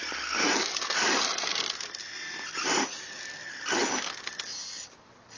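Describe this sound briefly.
Traxxas electric RC monster truck driving under load while towing a child on a toy motorbike. Its tyres crunch and scrabble over gritty asphalt in about five short bursts of noise as the throttle comes on and off.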